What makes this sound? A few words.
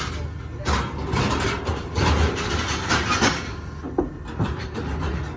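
bucking chute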